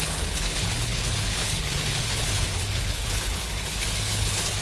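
Heavy rain pelting a car's roof and windshield, heard from inside the moving car's cabin as a steady hiss over a low rumble of engine and road.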